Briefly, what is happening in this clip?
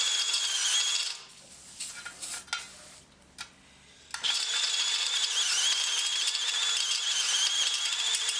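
Milwaukee 2802 drill boring through a steel bar with a step drill bit, the motor running under load and the bit squealing at a high, wavering pitch as it cuts the metal.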